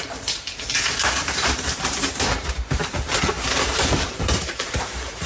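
Cardboard shipping box being opened by hand: packing tape peeled off the seam and the flaps pulled apart, a run of irregular crackles and rips, the sharpest one about four and a half seconds in.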